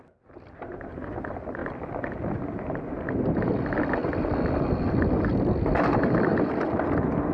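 Astrix Stryke full-suspension mountain bike riding down a dirt trail: tyre rumble, rattling clicks from the bike, and wind on the microphone. It starts about half a second in and grows louder over the next few seconds as the bike picks up speed.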